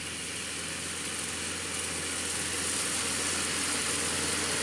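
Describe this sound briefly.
John Deere tractor's six-cylinder diesel engine running under load as it drives past pulling a fertilizer spreader, with a steady high hiss from the spreader. It grows louder as it approaches.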